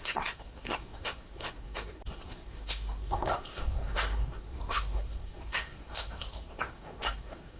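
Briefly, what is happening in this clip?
Close-miked eating sounds: chewing, lip smacks and bites into a piece of curried chicken and pulao rice eaten by hand, in irregular short clicks and smacks.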